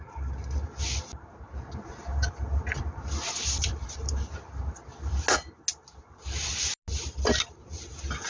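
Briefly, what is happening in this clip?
Food being packed into a stainless steel compartment lunch tray: irregular clicks and taps of chopsticks and food against the metal, with rubbing and scraping sounds between them.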